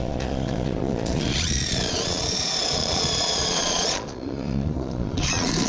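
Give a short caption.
Cordless drill driving self-tapping screws through the door frame's steel clips into metal studs. The motor runs in short spurts.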